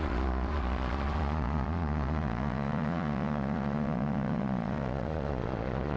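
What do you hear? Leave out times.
Paramotor engine and propeller droning steadily in flight.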